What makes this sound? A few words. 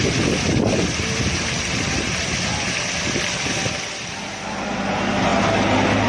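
fountain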